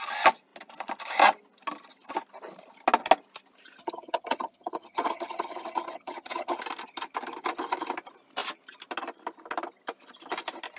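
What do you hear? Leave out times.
Workshop handling sounds: a series of short knocks and clatters of wooden parts on a workbench.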